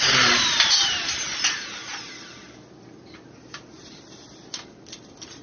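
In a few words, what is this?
miter saw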